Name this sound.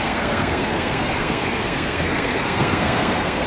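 water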